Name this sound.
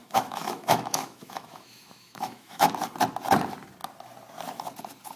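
clicking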